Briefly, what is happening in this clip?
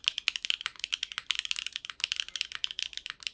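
Fast, continuous typing on a Qwertykeys Neo80 mechanical keyboard: keystrokes from lubed Gateron Azure Dragon switches on an aluminium plate, with GMK keycaps, in a rapid stream of crisp clacks.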